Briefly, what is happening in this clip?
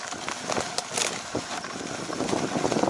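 Mountain bike ridden along a rough forest trail: wind buffeting the camera microphone over the clicks and rattle of the bike on the ground.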